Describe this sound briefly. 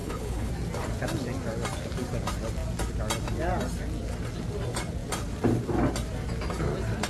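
Food sizzling on a hibachi chef's flat-top griddle, with metal spatulas scraping and clicking against the steel throughout.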